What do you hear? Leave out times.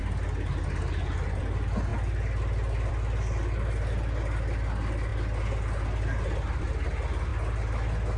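International 454 tractor's engine running steadily at low revs as it reverses with a heavy load on its front loader.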